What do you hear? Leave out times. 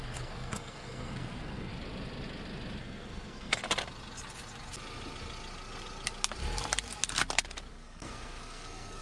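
Car running slowly with a steady low engine hum as its tyre rolls over a Sharp EL-2136 plastic desktop calculator, the casing cracking sharply a few times.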